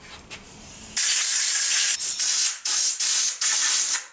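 Compressed-air blow gun blasting air over a moped engine part to clear it of grit, in a run of loud hissing blasts with brief breaks. The blasts start about a second in.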